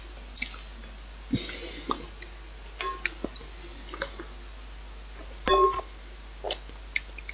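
Metal spoon clicking and scraping against a bowl of thick soup as it is scooped up, with one sharper, ringing clink about five and a half seconds in. Soft chewing and mouth sounds of eating between the clicks.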